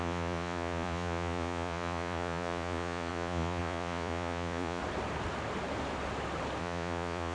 Qingyun Rd., Tucheng Dist., New Taipei City - sound of streams
sound of water streams
Zoom H4n +Rode NT4
Tucheng District, New Taipei City, Taiwan, 16 February 2012